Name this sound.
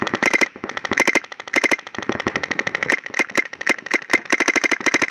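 paintball marker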